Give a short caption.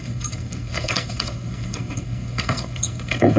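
Paper and card being handled on a desk: rustling, sliding and scraping, with several sharp taps as things are put down. A faint low hum runs underneath.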